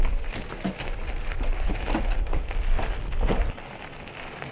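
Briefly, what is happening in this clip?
Mountain bike tyres on icy, gritty pavement: scattered knocks and crackling as the bike hops on its wheels through a trick.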